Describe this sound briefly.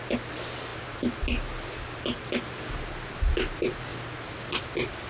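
Indirect percussion of the abdomen: a fingertip tapping on a middle finger laid flat on the belly.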